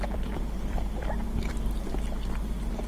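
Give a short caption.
Close-miked chewing of a mouthful of instant noodles, with many small wet mouth clicks scattered through, over a steady low hum.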